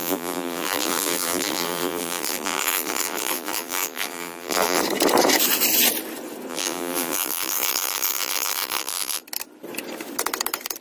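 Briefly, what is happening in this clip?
Metal clinking, scraping and rattling from tapered roller bearings and differential parts being handled and fitted into the axle housing.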